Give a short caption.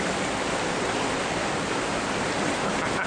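Steady rushing noise of wind on the microphone outdoors.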